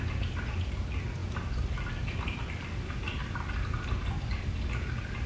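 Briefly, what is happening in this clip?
Two cats grooming and play-biting each other: faint, irregular wet licking and nibbling clicks over a low steady hum.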